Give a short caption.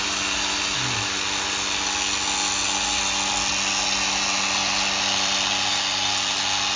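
Steady hum of evenly spaced tones with a hiss above, from a vacuum pump holding the homemade cathode ray tube at vacuum and a 10,000-volt oil burner ignition transformer keeping the discharge in the tube running.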